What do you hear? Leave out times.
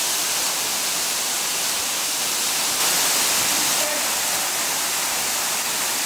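Waterfall rushing close by, a loud, dense, steady hiss of falling water.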